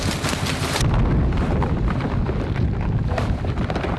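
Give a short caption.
Strong wind buffeting the microphone: a heavy low rumble with hiss.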